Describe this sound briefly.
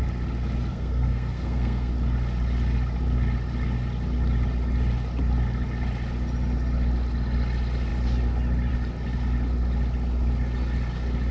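Generator running on a moored houseboat: a steady, unchanging engine hum.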